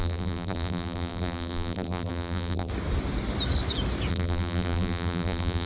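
Open-field ambience: a steady low rumble of wind on the microphone, with a few short bird chirps around the middle and occasional faint clicks of footsteps on a gravel path.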